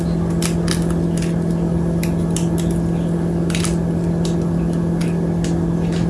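Steady low electrical hum with scattered faint ticks and crackles: dried osmanthus flowers being sprinkled over whipped cream.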